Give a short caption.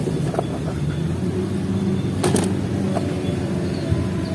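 Plastic toy figures coated in sticky black slime being picked up and handled.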